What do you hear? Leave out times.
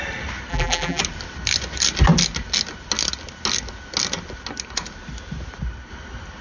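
Hand socket ratchet clicking in short runs as bolts on a short-throw shifter are tightened, with metal parts clinking between strokes. The clicks come in uneven clusters.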